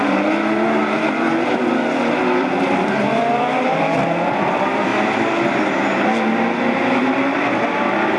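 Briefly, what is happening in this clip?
A pack of GT race cars, Lamborghini and Porsche among them, running through corners, many engines overlapping, each note rising and falling as the drivers brake, downshift and accelerate.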